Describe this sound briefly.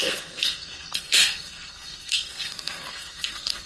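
Baby monkeys biting and chewing cobs of boiled corn: irregular short, sharp clicks and crunches.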